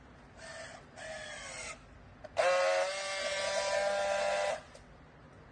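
Battery-powered handheld strapping tool on a plastic bale strap: two short rising motor whines as it tensions the strap, then a louder steady buzz for about two seconds as it friction-welds the strap's seal.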